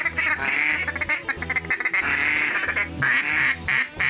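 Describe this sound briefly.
A large flock of ducks quacking continuously, many calls overlapping as the birds come in low over the decoys.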